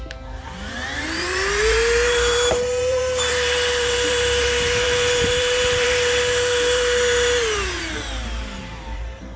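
IUIGA handheld cordless mini vacuum cleaner's motor switched on about half a second in, its whine rising to a steady pitch. It runs for about six seconds, then winds down and stops near the end. The hose is fitted to the exhaust outlet, so it is blowing air rather than sucking.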